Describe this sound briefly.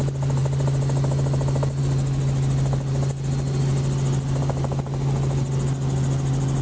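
Robinson R44 helicopter in flight heard from inside the cabin: a steady low drone of rotor and piston engine, with several steady pitches over constant noise and frequent brief dips in loudness.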